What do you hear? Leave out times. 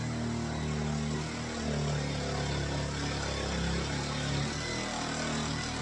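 Cordless jigsaw cutting through a kitchen worktop for a sink cut-out.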